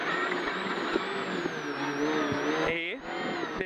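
Citroën Saxo rally car's engine running hard at steady high revs under load, heard from inside the cockpit. Near the end the note breaks off and cuts in and out sharply as the driver comes off the throttle.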